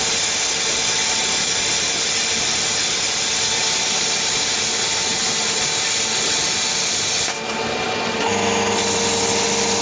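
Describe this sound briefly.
Plasma cutter cutting through the steel side plates of a loader bucket.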